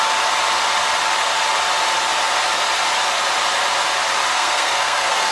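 PWM-controlled cooling fan on an NVIDIA Tesla K80 card, blowing at about two-thirds speed. Its speed is set by an Arduino controller from a temperature sensor reading about 50 °C. It makes a steady, loud rush of air with a thin steady whine in it.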